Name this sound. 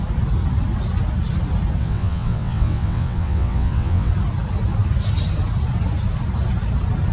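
ambient noise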